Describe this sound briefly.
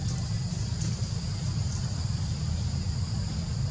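Steady high-pitched insect chorus buzzing in two pitch bands over a low background rumble.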